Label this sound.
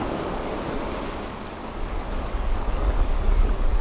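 ocean surf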